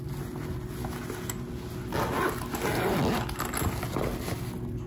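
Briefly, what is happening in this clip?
Zippers of an Under Armour Loudon crossbody bag being pulled open, with rustling and handling of the bag's fabric and straps.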